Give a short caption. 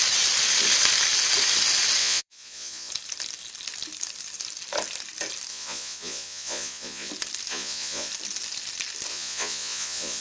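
Green chillies and curry leaves sizzling loudly in hot oil in a nonstick pan with fried dals.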